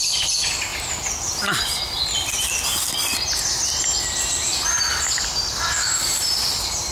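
Birds singing and calling in woodland over a steady background hiss, with many short high notes throughout and a few lower, harsher calls past the middle. A short falling sound comes about a second in.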